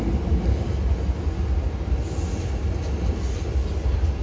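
Hankyu 5000 series electric train departing, its cars rolling past close by with a steady low rumble of wheels on the rails. Brief high hisses come about two and three and a half seconds in.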